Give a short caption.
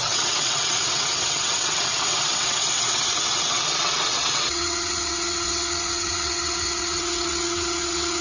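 Cordless drill running steadily, spinning a small steel bolt while sandpaper is pressed against its domed head to polish it, the sanding hiss mixed with the motor's whine.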